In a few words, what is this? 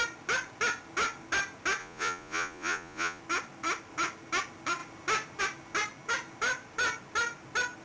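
cockatoo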